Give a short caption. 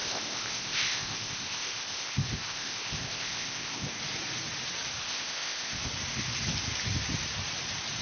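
Heavy downpour: a steady hiss of heavy rain on the ground.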